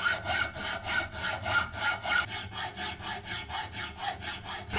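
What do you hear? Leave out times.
Steel hand file rasping across a steel hammer head.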